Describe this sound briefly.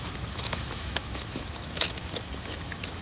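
Zipper on a Bauer 24-inch soft fabric tool bag being worked open and shut in short strokes.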